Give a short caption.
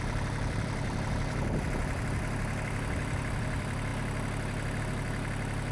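Lawn mower engine idling steadily.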